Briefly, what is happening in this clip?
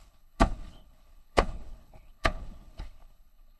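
Small axe chopping a heap of hay on a wooden stump.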